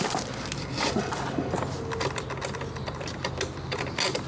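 Irregular light metallic clicks and taps of hand tools and bolts at a scooter's variator cover as the cover bolts are started back in, with one louder tap near the end.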